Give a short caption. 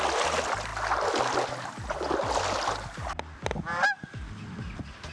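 Wind rushes over the microphone with a heavy rumble.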